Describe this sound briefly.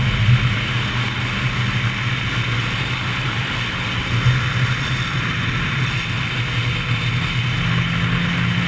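Sport motorcycle cruising at speed: steady wind rush over the camera microphone, with the engine running underneath at a fairly even pitch that shifts slightly a few times.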